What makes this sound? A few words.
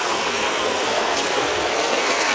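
ocean waves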